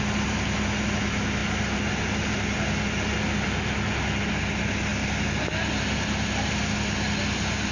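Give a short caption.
Onboard machinery of a standing passenger train running with a steady drone and a constant low hum.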